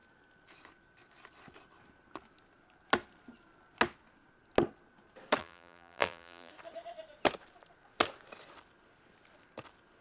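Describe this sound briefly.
A heavy curved chopping knife hacks through a roasted goat carcass into a wooden log chopping block, about ten sharp chops in all.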